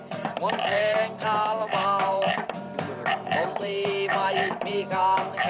Alokaleka Thai Beach Today we have LiveMusik
Trat, Thailand